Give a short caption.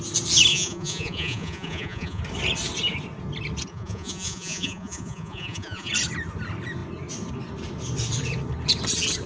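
Budgerigar chicks in the nest calling.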